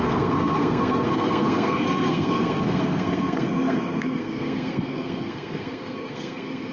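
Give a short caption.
Metre-gauge electric TMR Mont Blanc Express train passing close by and running away along the track: steady rolling noise with a thin high whine, fading as it moves off. A couple of sharp clicks come from the wheels late on.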